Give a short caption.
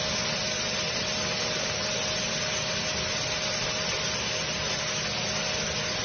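Beef-wrapped enoki mushroom rolls sizzling steadily in oil in a frying pan, over a steady hum.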